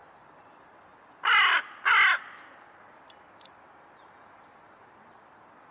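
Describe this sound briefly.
Crow cawing.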